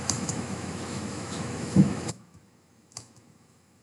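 A few faint clicks at a computer, with a dull thump about two seconds in. A faint background hiss cuts off suddenly just after the thump.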